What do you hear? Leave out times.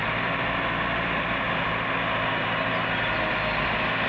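JCB backhoe loader's diesel engine running under load as the machine pushes earth with its front bucket.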